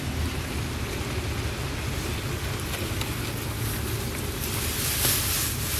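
Wind buffeting the microphone, a steady rumbling outdoor noise, with a brighter rustling swell about four and a half seconds in.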